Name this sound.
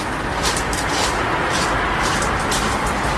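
footsteps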